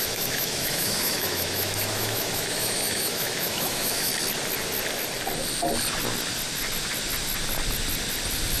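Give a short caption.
Insects chirring outdoors: a fast, very high, continuous pulsing.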